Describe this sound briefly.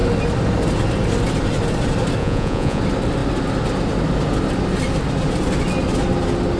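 Inside a 2007 Volvo 8500LE bus on a Volvo B7RLE chassis with a Voith automatic gearbox, riding: the rear-mounted inline-six diesel and drivetrain hum steadily over road noise, with a steady tone throughout.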